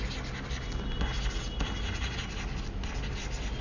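Stylus writing on a tablet screen: light, irregular scratching and ticking as handwritten words are formed.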